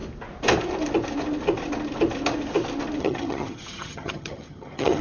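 Bernina sewing machine stitching slowly, about two stitches a second with a steady motor hum, as it zigzags yarn down along the edge of a fabric petal.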